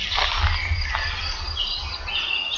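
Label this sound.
bird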